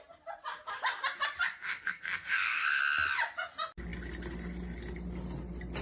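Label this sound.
water dispenser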